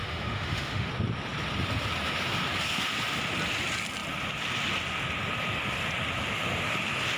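Steady rushing of floodwater released through a dam's open spillway gates and racing down a swollen river, with wind buffeting the microphone.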